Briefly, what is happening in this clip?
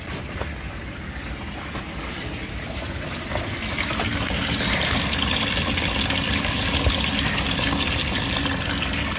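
Water draining from a race car's ice-tank drain valve and splashing into a bucket below.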